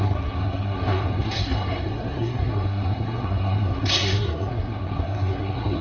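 Gas-fired glassblowing furnace and glory hole running with a loud, steady low rumble, a few short bursts of hiss over it.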